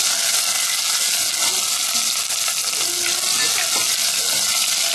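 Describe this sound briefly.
Hot oil sizzling in a stainless steel saucepan as mustard seeds, cumin, ginger and garlic fry for a sambar tempering (tadka), stirred with a metal ladle.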